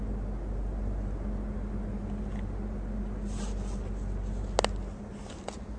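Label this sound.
ambient rumble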